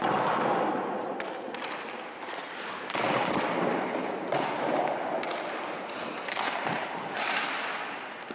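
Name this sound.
ice skates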